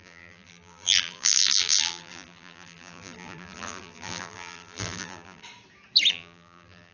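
Budgerigars chirping: a quick run of loud, sharp chirps about one and a half seconds in, softer chatter after it, and one more sharp chirp near the end.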